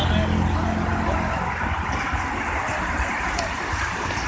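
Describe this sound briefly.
Steady traffic rumble from a nearby road.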